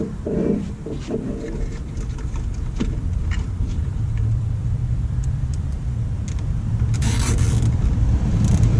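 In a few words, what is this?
distant engine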